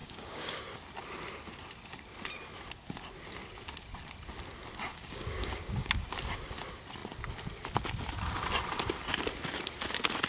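An American Quarter Horse mare's hooves thudding on soft arena dirt as she is ridden at a steady gait. The hoofbeats get louder about five seconds in.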